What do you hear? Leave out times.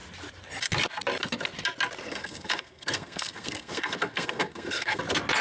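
Metal pry bar knocking and scraping against a Triumph TR7's steel engine-mount bracket as the old rubber mount is levered loose.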